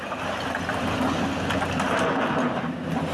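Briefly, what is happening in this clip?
SANY SY225 hydraulic excavator working under load, its diesel engine running steadily while the bucket digs into and lifts blasted rock.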